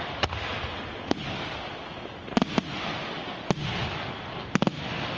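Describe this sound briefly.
Aerial firework shells bursting in quick succession in an evening display.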